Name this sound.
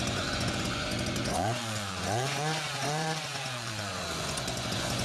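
brush cutter engine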